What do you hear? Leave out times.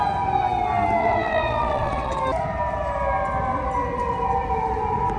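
Japanese emergency vehicle sirens.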